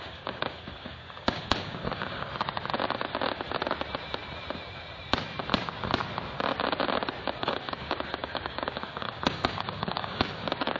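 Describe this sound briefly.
Fireworks display: a dense, continuous crackle of many small pops from bursting stars.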